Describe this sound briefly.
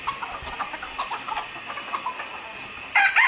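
Chickens calling.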